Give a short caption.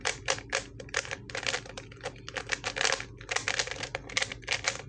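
A stiff-turning ShengShou 3x3 speed cube being turned fast, its plastic layers clacking in dense runs of clicks.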